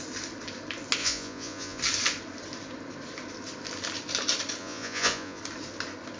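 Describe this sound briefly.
Paper bag being opened and handled by hand, its paper crinkling and rustling in irregular sharp bursts.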